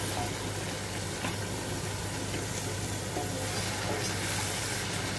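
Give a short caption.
Rice pillau with tomatoes and green peppers sizzling in a steel pot while it is stirred with a wooden spoon.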